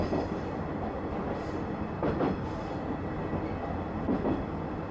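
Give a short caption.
Ride-on garden-railway train, a small locomotive pulling passenger wagons along narrow-gauge track, running with a steady hum.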